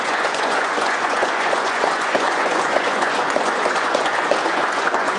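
Audience applauding in a hall, steady dense clapping that dies away near the end.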